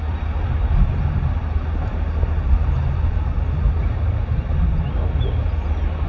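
A train approaching in the distance: a steady low rumble.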